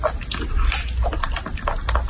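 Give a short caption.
Baby macaque biting into and chewing fresh strawberries: irregular wet smacking and chewing clicks.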